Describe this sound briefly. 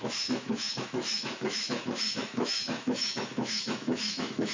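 Foot-operated bellows pump inflating an inflatable boat: quick, even strokes, each pushing a rush of air with a short high squeak.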